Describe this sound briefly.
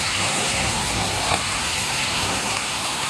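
Heavy rain falling steadily, an even hiss.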